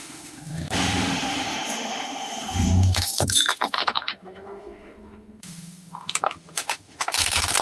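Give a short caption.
A car tyre rolling over and crushing brittle porcelain and plastic objects: sharp cracks and crunches over a steady engine hum.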